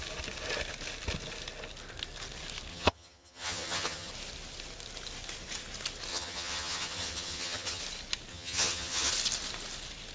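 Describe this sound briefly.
Small wood campfire burning, a steady hiss with scattered sharp crackles and pops.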